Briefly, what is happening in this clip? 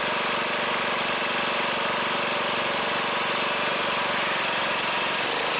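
Engine of a Kubota four-row riding rice transplanter running steadily as the machine drives and plants through a flooded paddy.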